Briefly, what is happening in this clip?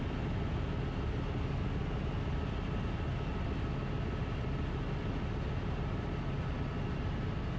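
Airbus AS350 Écureuil helicopter in flight: a steady, loud running sound, a thin high turbine whine over a dense low rotor rumble.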